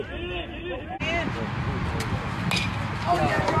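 A single sharp crack of a bat hitting a baseball about two and a half seconds in, with spectators' voices before and after it, rising toward the end.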